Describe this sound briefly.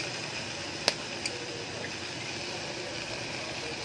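Pork belly and chicken sizzling on a wire grill over hot charcoal.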